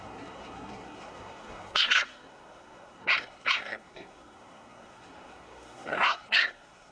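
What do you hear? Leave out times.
Six-week-old Scottish terrier puppies yapping: about a dozen short, high-pitched barks in irregular clusters with pauses between them.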